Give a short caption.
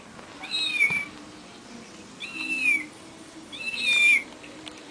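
Cat meowing over and over.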